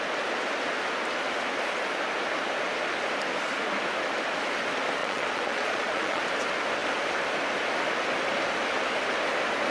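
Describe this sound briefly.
Steady rushing of the Methow River's flowing current, slowly growing a little louder.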